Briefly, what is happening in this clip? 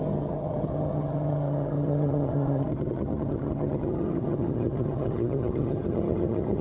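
1999 Honda CR250 two-stroke single-cylinder dirt bike engine.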